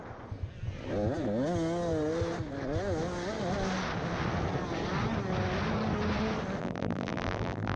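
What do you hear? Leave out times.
Enduro motorcycle engine heard from the rider's helmet, revving up and down repeatedly with the throttle while riding a dirt course.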